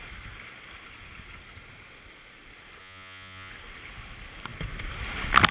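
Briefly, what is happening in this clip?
Whitewater creek rapids rushing around a kayak, a steady wash of water.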